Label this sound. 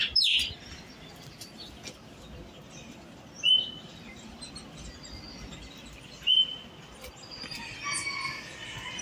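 rooster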